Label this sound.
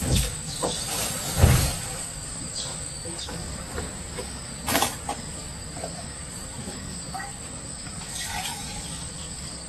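stream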